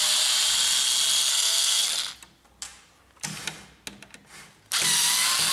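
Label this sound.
electric screwdriver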